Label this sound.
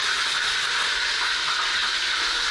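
frying meat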